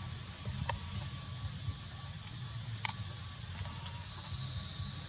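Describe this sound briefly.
Steady, high-pitched insect chorus with a low rumble underneath and a few sharp clicks.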